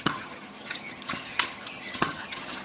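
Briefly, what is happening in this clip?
Rottweiler playing with a plastic Jolly Ball.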